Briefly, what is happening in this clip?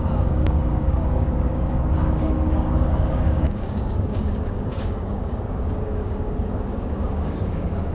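Bus running along the road, heard inside the passenger cabin.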